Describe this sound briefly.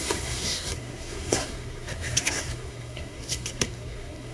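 Metal spoon scraping and chipping at frozen cornstarch in a plastic tub.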